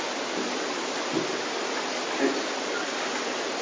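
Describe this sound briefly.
Steady faint hiss of room tone.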